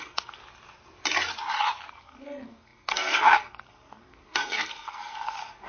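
Spatula stirring and tossing pasta in a pan, four scraping strokes about a second and a half apart.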